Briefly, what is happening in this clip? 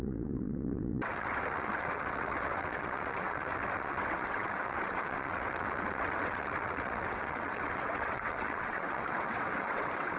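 Steady rushing of flowing river water.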